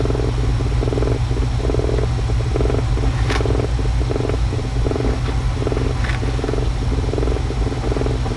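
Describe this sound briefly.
Domestic cat purring steadily and rhythmically while being stroked on the head, over a steady low hum.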